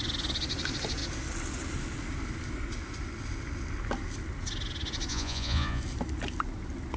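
Carrot being cut with a knife over a wooden board into a steaming pot on a camp stove: scattered soft cuts and knocks over a low steady rumble. A high, rapid trilling animal call sounds twice, at the start and again about four and a half seconds in.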